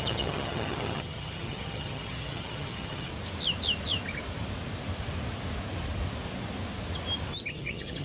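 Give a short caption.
Songbirds singing over the steady rush of a mountain stream.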